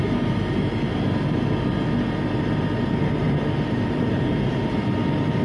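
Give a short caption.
Bangkok MRT Blue Line metro train running at speed, heard from inside the passenger car: a steady rumble of wheels and running gear with a faint, steady high whine.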